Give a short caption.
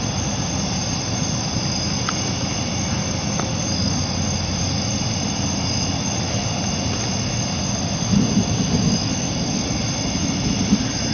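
Night insects, crickets among them, calling in a steady chorus of high, continuous trills, with a rapid pulsing trill above them, over a low, even background noise.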